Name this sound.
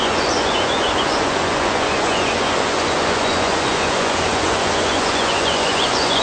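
forest ambience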